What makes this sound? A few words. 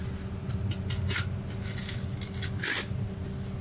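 shovel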